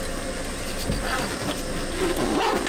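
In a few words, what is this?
plastic packaging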